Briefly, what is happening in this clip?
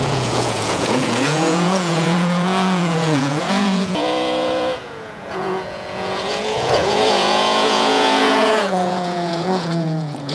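Several rally cars running flat out on a gravel stage, one after another. Each engine revs hard, its note climbing and dropping through gear changes and lifts.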